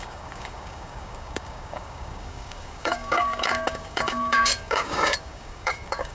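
Metal objects clinking: a quick run of sharp, ringing clinks starting about three seconds in and lasting about two seconds, then a single clink near the end.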